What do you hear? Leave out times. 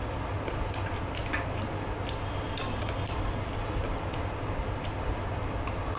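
Close-miked eating with the hands: irregular sharp clicks and smacks from chewing and from fingers at the mouth and in the food, over a steady low hum.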